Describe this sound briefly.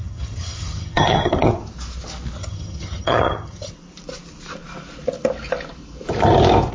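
Kitchen prep handling in a string of irregular knocks, clinks and scrapes: a stainless steel mixing bowl clattering as it is set down and moved, a knife scraping across a wooden cutting board, and chopped zucchini pieces dropping into the metal bowl.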